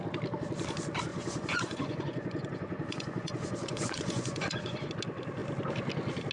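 Small boat's engine running steadily with an even, rapid throb, with scattered clicks and rubbing from the phone being handled.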